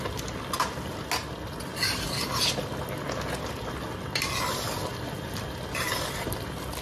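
Metal spoon stirring boiled black chickpeas and yogurt in a metal pot: wet scraping strokes against the pot, with a few sharp clinks of spoon on metal.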